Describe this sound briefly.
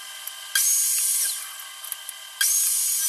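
Table saw running and cutting plywood: a steady high whine whose pitch wavers slightly as the blade is loaded.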